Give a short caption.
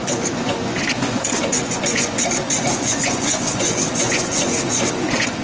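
Wire whisk stirring a yogurt sauce in a stainless-steel saucepan.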